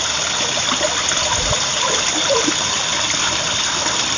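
Low, steady trickle of running water in a shallow pond.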